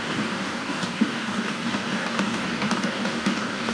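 Countertop blender running steadily at high speed, churning a thick chocolate shake of milk, ice cream, chocolate sauce and cocoa powder with no ice in it, while a tamper is worked down through the lid.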